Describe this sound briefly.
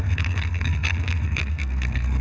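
Polaris snowmobile engine running steadily as the sled is ridden through snow.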